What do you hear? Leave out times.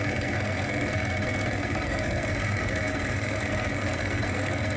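Crestworth Galaxy fibre-optic lamp running, its motor-turned colour wheel making a faint steady hum with several steady tones.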